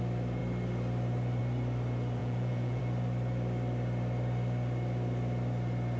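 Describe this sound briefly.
Engine of a small ride-on barn machine running steadily as it drives along the cow alleys.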